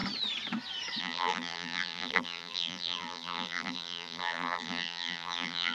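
A flock of young chickens peeping and clucking as they feed: many short, high, falling calls overlapping without a break, over lower clucks.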